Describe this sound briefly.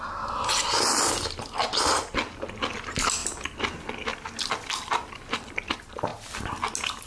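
Close-up eating sounds of a mouthful of mala tang being chewed: a steady run of wet clicks, smacks and crunches.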